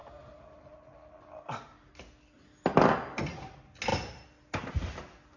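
A series of sharp wooden knocks and thunks, the loudest about two and a half seconds in, as the pieces of a timber mortice-and-tenon joint are worked apart and set down on a wooden workbench.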